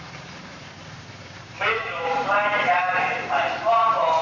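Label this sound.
voice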